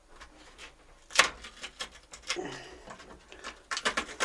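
Cellophane and peel ply crinkling and crackling as they are peeled off cured epoxy. There is a sharp crack about a second in and a dense burst of crackling near the end.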